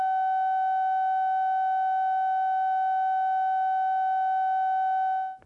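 Steady line-up tone that runs under a television countdown slate: a single unwavering pitch that cuts off abruptly near the end, leaving faint tape hiss.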